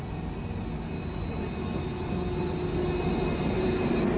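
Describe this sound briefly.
Electric low-floor tram arriving at a platform: a rumble of wheels on rails with a steady electric hum, growing louder as it comes alongside.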